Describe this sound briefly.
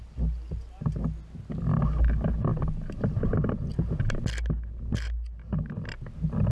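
Handling noise on a kayak: irregular knocks and rumbling against the hull.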